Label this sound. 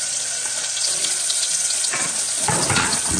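frying onions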